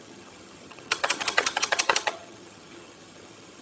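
Computer keyboard typed in a quick run of about a dozen keystrokes, starting about a second in and stopping a little over a second later.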